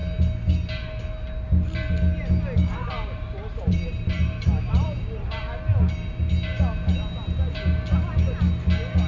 Taipei, Taiwan - Protest
Proposed by the masses are gathering in, Sony PCM D50 + Soundman OKM II
Taipei City, Taiwan, 18 August 2013